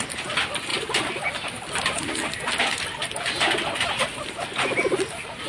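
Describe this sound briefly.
Guinea pigs making low, pulsing purring calls in several short runs, with small sharp clicks of chewing among them.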